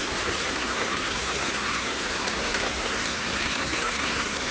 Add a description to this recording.
Recorded with a pair of DPA 4060s and a Marantz PMD661